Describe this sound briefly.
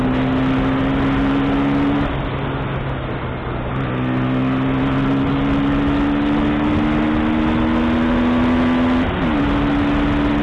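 KTM 125 Duke's single-cylinder four-stroke engine pulling at road speed, its note creeping slowly upward and dipping briefly a few times. Heavy wind rush over the bike-mounted microphone.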